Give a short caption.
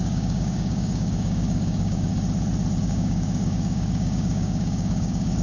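Freshly built Mopar LA 360 small-block V8, with a Comp Cams 268XE cam and headers into short resonator pipes, running steadily at idle on an engine run stand.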